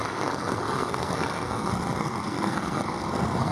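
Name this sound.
jet engine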